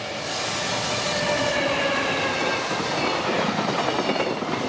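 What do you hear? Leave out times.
JR Freight container train passing close by.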